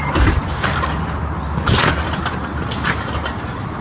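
Trampoline being bounced on: four faint, irregular knocks and thumps, the loudest about two seconds in.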